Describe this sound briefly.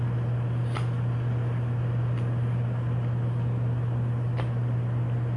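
Trading cards being flipped through by hand, with a few short clicks as card edges snap past each other.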